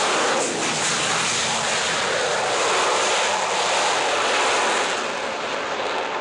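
Avro Vulcan XH558's four Rolls-Royce Olympus turbojets at full power on takeoff and climb-out: loud, steady jet noise that eases slightly about four and a half seconds in.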